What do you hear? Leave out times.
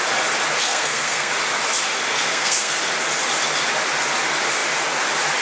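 Light rain shower falling on a cruise ship's mostly metal balcony and railing: a steady, dense rain noise with the odd sharp tick of a single drop, the sound rattling around the metal. A low steady hum runs underneath.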